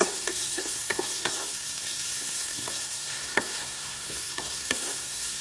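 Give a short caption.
Shallots, green chillies and curry leaves sizzling in hot coconut oil: a steady hiss.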